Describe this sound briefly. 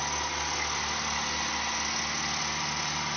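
1997 Ford New Holland 6640SL tractor's four-cylinder diesel engine idling steadily.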